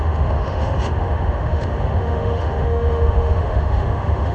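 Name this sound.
roller skates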